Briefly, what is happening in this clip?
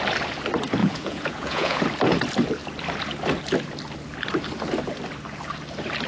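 Water slapping and knocking against a Perception Pescador Pilot 12 fishing kayak, mixed with irregular handling knocks as the angler works on his fishing tackle.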